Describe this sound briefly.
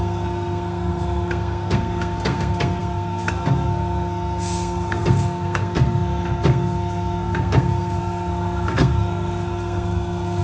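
Radial crimping press running with a steady, many-toned motor hum while it presses the lower metal cup of an air spring onto its new Dunlop rubber sleeve, with scattered sharp clicks and knocks from the machine and the metal parts.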